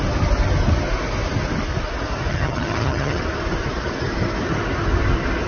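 Wind buffeting the microphone: a steady rushing noise with an unsteady, rumbling low end.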